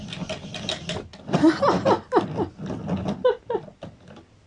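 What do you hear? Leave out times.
Hand-cranked plastic yarn ball winder being turned, its gears clicking rapidly.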